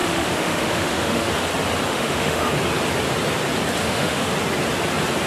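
Steady rushing of a small waterfall and the stream pouring over rocks.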